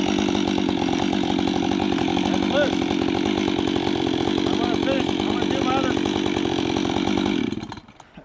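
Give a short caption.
Husqvarna chainsaw bucking a log, its engine pitch rising and falling rapidly as the chain bites into the wood and bogs down in the cut.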